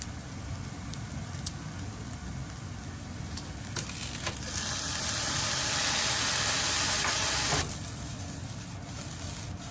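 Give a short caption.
Egg, ham and cooked rice stir-frying in a nonstick frying pan: a steady sizzle with a spatula scraping and tapping against the pan.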